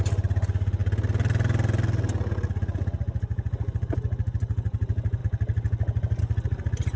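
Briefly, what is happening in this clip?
A small vehicle engine running steadily at low speed while towing a loaded Gorilla Cart over rough ground. Scattered clicks and knocks come from the cart and its load of quarry stone jolting.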